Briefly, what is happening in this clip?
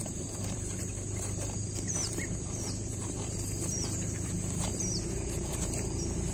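Cattle grazing: faint tearing and crunching of grass, over a steady high drone and a low hum.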